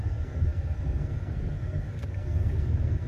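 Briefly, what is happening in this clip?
Low, steady rumble of a car driving on a city road, heard from inside the cabin.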